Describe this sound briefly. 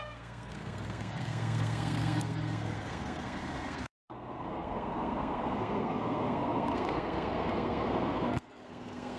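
Fire trucks' diesel engines pulling past in city traffic, the low engine note swelling and fading as each truck goes by, with no sirens.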